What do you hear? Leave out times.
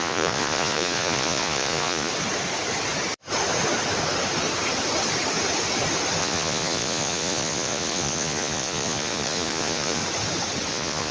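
Mountain stream rushing over boulders and small cascades, a steady noise of running water.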